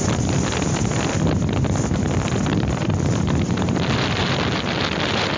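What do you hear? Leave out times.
Strong wind, gusting up to about 80 km/h, blowing across the microphone: loud, steady, deep wind noise.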